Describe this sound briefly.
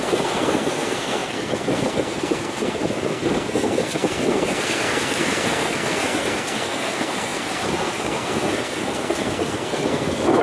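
Baltic Sea surf: small waves breaking and washing up the shore, with wind gusting on the microphone.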